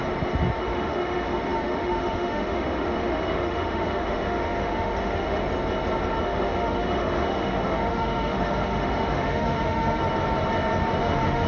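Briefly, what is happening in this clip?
GB Railfreight Class 66 diesel locomotive, its EMD two-stroke V12 engine running, passing close while hauling a rake of LNER Mk4 coaches. A deep engine rumble with a steady whine over it builds to its loudest as the engine passes.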